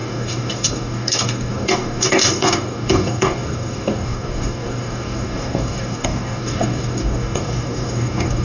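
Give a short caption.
Small metal-on-metal clinks and ticks as a screw is started by hand in a freshly tapped hole in a thin steel enclosure lid and turned in with a hand screwdriver.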